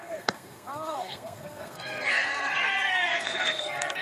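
A soccer ball kicked once, a sharp thud about half a second in. From about two seconds in, several spectators shout and cheer together as the shot goes in for a goal.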